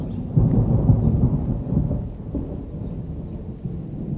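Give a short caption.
Thunder.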